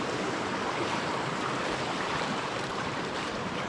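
Creek water rushing over a small rocky cascade in a steady, even rush. Near the end, a thump from hands handling the camera.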